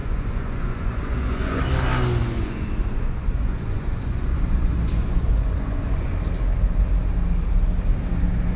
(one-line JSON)
{"title": "Zhongzheng Rd., Shilin - Walking in the street", "date": "2013-11-11 20:39:00", "description": "Walking in the street, Direction to the MRT station, Binaural recordings, Zoom H6+ Soundman OKM II", "latitude": "25.09", "longitude": "121.53", "altitude": "10", "timezone": "Asia/Taipei"}